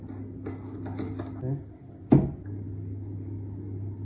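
Light clinks and knocks of a spoon and ceramic mug being handled on a kitchen counter, then one heavier knock a little over two seconds in.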